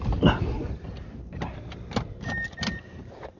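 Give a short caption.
Car keys jangling and clicking as the key is turned in a Mazda 3's ignition, switching it to on with the engine off.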